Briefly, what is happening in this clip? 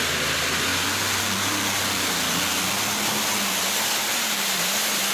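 Modified pulling tractor with several big piston engines running at full power as it drags the brake sled, a loud steady engine note that wavers in pitch.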